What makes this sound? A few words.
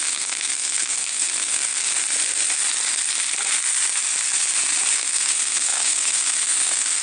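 frying pan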